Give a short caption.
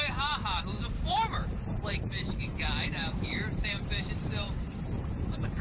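A man talking over a loud, steady low rumble of wind buffeting the microphone on an open boat deck.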